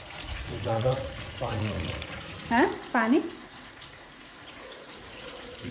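Soya chaap pieces shallow-frying in hot oil in a small pan, a steady sizzle.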